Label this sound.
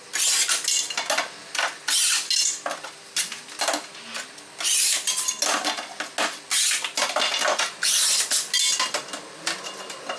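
hand tools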